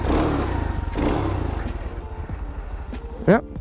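Boom Vader 125cc single-cylinder four-stroke engine running with no exhaust fitted, revved twice in the first second and a half and then settling back to a steady idle.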